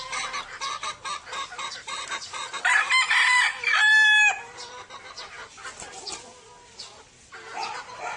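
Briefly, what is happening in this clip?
Gamefowl roosters clucking and calling in their pens.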